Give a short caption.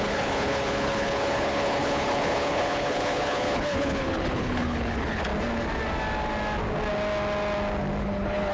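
Race car engine heard from inside the cockpit, running hard at speed.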